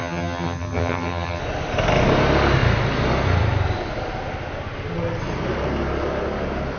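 City street ambience with a low steady rumble of traffic. A motor vehicle passes, loudest from about two to three and a half seconds in.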